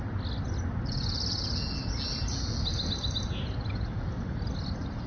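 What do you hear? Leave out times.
Small songbirds chirping and calling in short, scattered bursts over a low, steady background rumble.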